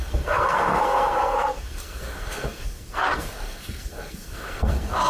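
A person breathing heavily: a long breathy exhale about half a second in and shorter breaths later. There is a single sharp knock about four and a half seconds in.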